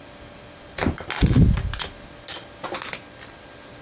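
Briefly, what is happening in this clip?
Plastic LEGO bricks clicking as they are pried off a cured silicone mold and clattering as they are set down on the table and among other bricks.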